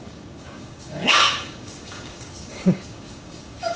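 A puppy barks once, sharp and high-pitched, about a second in; a brief, lower, falling sound follows near the three-second mark.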